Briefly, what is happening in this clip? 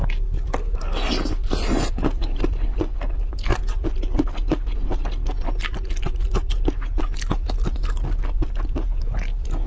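Shrimp shells being cracked and peeled apart by fingers, close to the microphone: a dense run of small clicks and crackles.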